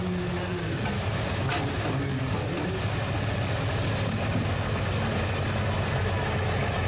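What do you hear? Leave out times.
Diesel pickup truck engine running loud.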